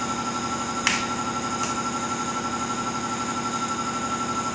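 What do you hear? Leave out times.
Steady mechanical room hum with a constant high tone, broken by a few sharp clicks and knocks from parts and tools being handled on a bicycle being assembled.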